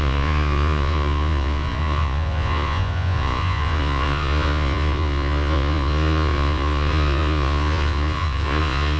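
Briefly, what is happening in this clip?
Motorcycle engine running as the bike rides slowly over a rough dirt track, with a steady heavy rumble from wind on the bike-mounted microphone.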